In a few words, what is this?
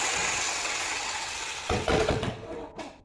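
reciprocating saw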